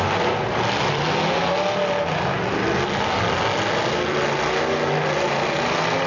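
Several demolition derby car engines revving hard at once, a loud steady din with the engine pitch rising and falling as the cars push against each other.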